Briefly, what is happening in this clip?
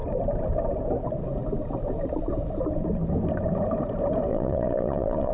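Underwater ambience as picked up by a submerged camera: a steady muffled rush of water.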